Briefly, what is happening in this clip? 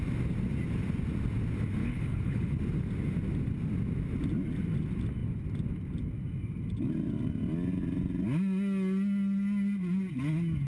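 Kawasaki KX two-stroke motocross engine under hard riding, its pitch climbing and dropping over and over with throttle and gear changes, under heavy wind noise.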